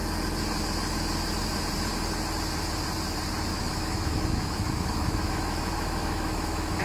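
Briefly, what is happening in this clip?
Valtra tractor's diesel engine running steadily while its hydraulics tip a loaded trailer, with a couple of light knocks along the way.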